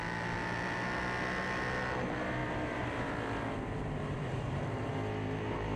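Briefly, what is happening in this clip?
Suzuki SV650's 645 cc V-twin engine under racing load, heard onboard with wind rush.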